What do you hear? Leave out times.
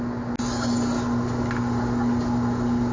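Electric sharpening grinder running with a steady motor hum while an old Stanley plane blade, clamped in a jig, is ground on its stone wheel.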